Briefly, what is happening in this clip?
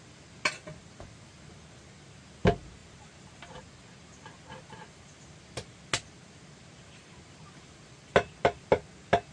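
Hard knocks of a flagstone floor being bedded.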